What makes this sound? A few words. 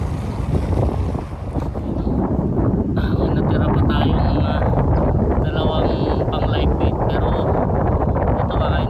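wind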